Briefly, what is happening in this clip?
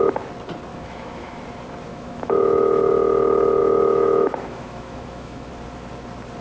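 A telephone ringing, five rings in all.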